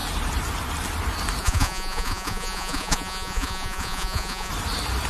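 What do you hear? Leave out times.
Steady rain falling, an even hiss, with short high chirping calls breaking through a few times.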